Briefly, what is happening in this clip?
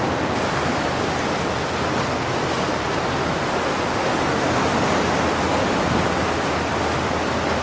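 Sea surf washing and breaking over the granite boulders of a rocky shore, waves striking at many points along the rocks and blending into one steady, unbroken wash with only slight swells in level.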